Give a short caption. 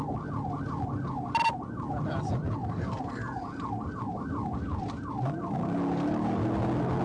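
Police car siren on a fast yelp, its pitch sweeping rapidly up and down over and over, heard from inside the pursuing patrol car.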